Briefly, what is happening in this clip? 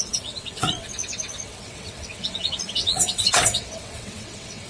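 Canaries in the nest chirping: short, high cheeps in scattered bursts, some dropping in pitch. Sharp knocks and rustles come in between.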